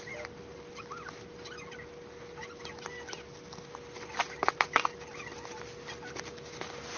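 Scissors snipping metallic crinkle-paper shred, with the paper and a plastic bag rustling: a string of irregular sharp snips and crinkles, the loudest cluster about halfway through.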